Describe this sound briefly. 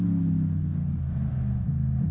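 Yamaha MT-07's 689 cc parallel-twin engine through an Akrapovic titanium exhaust, accelerating hard for power wheelies.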